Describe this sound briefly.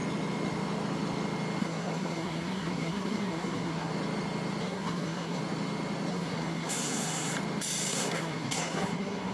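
Circular sawmill machinery running steadily with no log in the cut: the big head saw blade spinning and its drive and conveyor humming.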